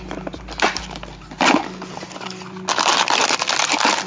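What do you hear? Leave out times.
Handling of a cardboard snack box and the plastic snack bag inside it.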